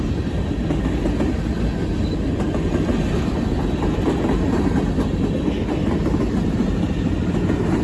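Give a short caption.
Freight train's cars rolling past at steady speed.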